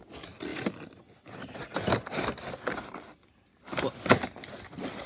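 Toy packaging being handled and pulled open: plastic wrapping crinkling and a cardboard box rustling, with a few knocks, in several short spells.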